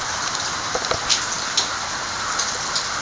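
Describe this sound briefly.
Steady hiss of heavy rain with scattered drips and taps, mixed with the air rush of a ceiling fan running on its high setting.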